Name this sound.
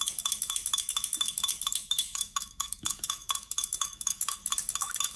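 glass rod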